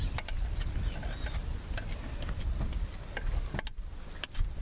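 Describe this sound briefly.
Hands crumbling hard-boiled egg yolks in a plastic bowl, many small clicks and taps over a constant low rumble.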